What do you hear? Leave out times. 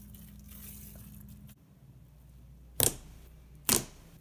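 Large batch of thick, glossy mint green slime being kneaded and pressed by hand, giving sharp pops and crackles.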